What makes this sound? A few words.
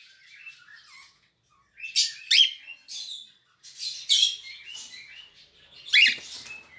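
cockatiel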